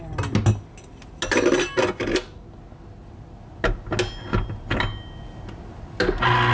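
Scattered light clicks, clinks and knocks of kitchenware being handled and set down, in a few short clusters, with a louder clatter near the end.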